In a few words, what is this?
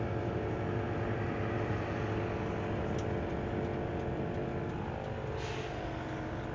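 vehicle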